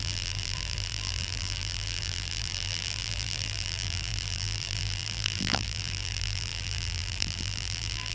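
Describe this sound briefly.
Steady hiss and low hum of the recording.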